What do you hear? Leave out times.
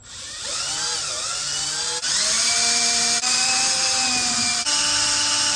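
Cordless drill with a 1/4-inch bit running at speed, drilling holes through a plastic milk crate.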